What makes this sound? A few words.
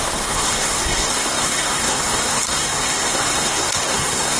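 ambience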